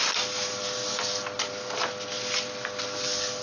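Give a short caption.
A sheet of white paper being handled and folded in half into a triangle: rustling and crinkling with a string of short crackles.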